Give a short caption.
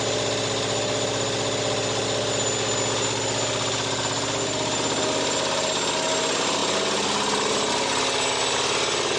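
Candy Smart washing machine spinning its drum during a 1400 rpm spin cycle: a steady motor whine over a rumble.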